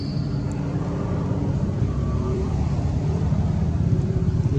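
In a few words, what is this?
vehicle engine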